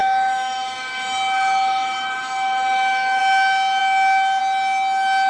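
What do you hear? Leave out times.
Federal Signal 2001-SRNB rotating electromechanical outdoor warning siren sounding a steady single-pitch tone, the Full Alert signal.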